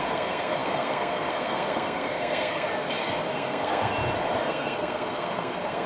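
Steady mechanical running noise of an RC scale model SLT Elefant tank transporter driving with a Leopard tank on its low-loader. Two short hisses come about two and a half and three seconds in, followed by a few faint short high beeps.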